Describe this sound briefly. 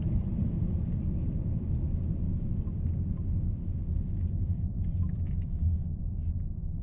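Steady low rumble of a car driving on a paved road, heard from inside the cabin, with a few faint clicks here and there.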